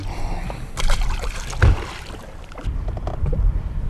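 Small waves lapping against a fishing boat's hull with a low wind rumble. About a second in comes a short splash as a released crappie drops into the water, and a sharp knock follows a moment later.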